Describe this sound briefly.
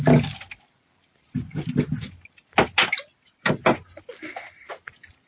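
Wet drips and splashes with scattered knocks and clicks from squid jigging by handline: a squid being taken off the jig and the wet line hauled in hand over hand, water dripping off it.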